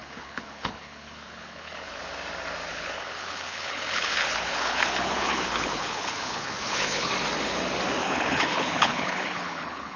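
A road vehicle passing close by: its sound swells over several seconds, peaks, then fades away with a falling pitch. Three light clicks about half a second in.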